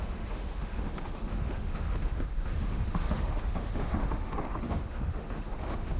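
Downhill mountain bike descending at speed over a dry, rocky dirt trail: tyres crunching on loose stones and the bike rattling and knocking over rocks, with wind rumbling on the action camera's microphone.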